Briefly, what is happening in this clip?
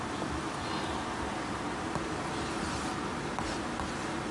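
Plastic stylus tapping and drawing on an LCD writing tablet's screen: a few faint clicks and light scratching over a low hiss.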